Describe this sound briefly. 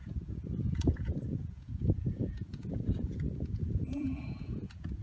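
A plastic wiring connector in a truck's engine bay being worked by hand, giving a few sharp clicks over uneven surges of low rumbling noise.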